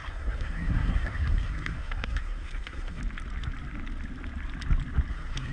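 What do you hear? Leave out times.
Underwater ambience as heard by a camera in its waterproof housing: a steady low rumble and water surges, with many scattered crackling clicks.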